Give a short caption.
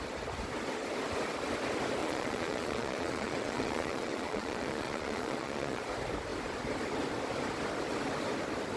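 Heavy rain pouring steadily, a dense even hiss, with occasional low rumbles of wind buffeting the microphone.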